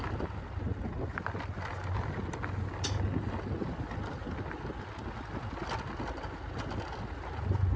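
Wind rumbling and buffeting on the microphone in open country, swelling in gusts, with a few faint ticks.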